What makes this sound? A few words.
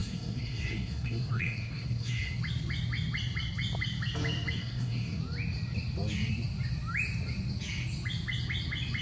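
bird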